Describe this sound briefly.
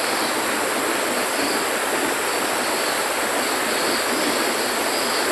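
Steady riverside ambience: an even hiss of flowing river water under a constant high-pitched insect chorus.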